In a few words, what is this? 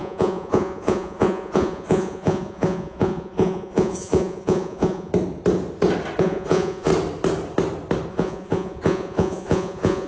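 hammer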